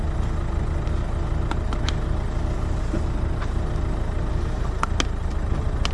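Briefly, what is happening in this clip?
Generator running steadily: a low, even engine drone with a faint hum. A few light clicks and knocks sound over it.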